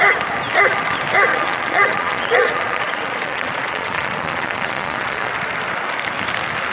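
A dog barking six times in a quick, even series, about two barks a second, then stopping.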